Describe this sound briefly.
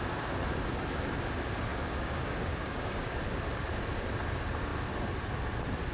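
A car driving along a gravel forest road: a steady low rumble of tyres on gravel and engine noise.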